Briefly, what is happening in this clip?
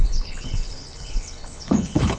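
Small birds chirping over rustling and low thumps as a black bear carcass is dragged through brush.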